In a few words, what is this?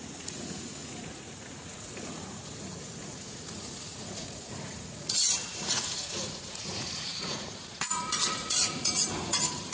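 stirring pot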